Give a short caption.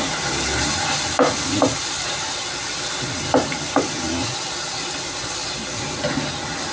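Pork cubes with garlic and onion sizzling steadily in a pot.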